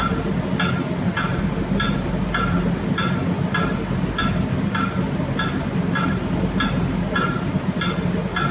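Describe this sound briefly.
Pendulum wall clock ticking, an even tick-tock from its escapement as the brass pendulum swings, over a steady low hum.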